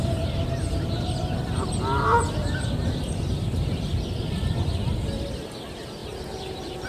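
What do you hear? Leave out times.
Geese honking from the water.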